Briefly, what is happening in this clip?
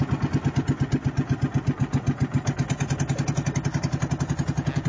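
Pump boat's small single-cylinder gasoline engine running steadily.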